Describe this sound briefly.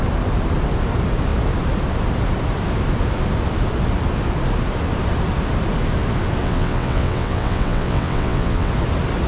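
Steady roar of Iguazu Falls: a flooded brown river rushing over the brink just below the walkway.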